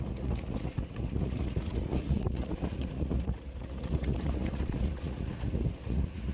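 Heavy wind buffeting on a body-mounted action camera's microphone as a mountain bike rolls fast downhill on a dry dirt trail, with frequent sharp clicks and rattles from the bike over the rough ground.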